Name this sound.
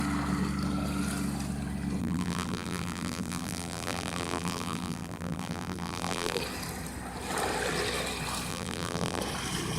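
motorboat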